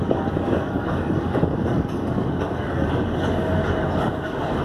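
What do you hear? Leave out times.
Diesel-hauled goods train rolling across a railway bridge: a steady rumble of wagons with scattered wheel clicks over the rail joints and some faint wheel squeal.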